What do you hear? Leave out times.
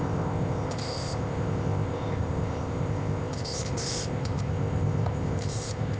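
Insect calls.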